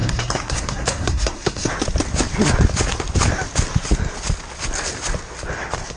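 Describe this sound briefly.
Running footsteps on dirt and dry leaves.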